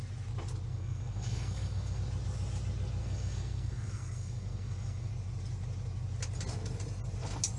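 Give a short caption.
Dodge D150 pickup's engine running with headers and no exhaust, heard from inside the cab.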